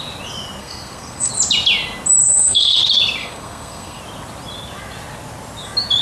Aubevoye, France - Blackbird
A blackbird is singing in the woods, near the Seine river bank.